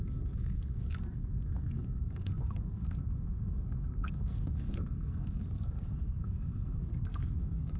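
Water lapping and splashing against a kayak hull, with scattered small splashes and ticks over a steady low rumble.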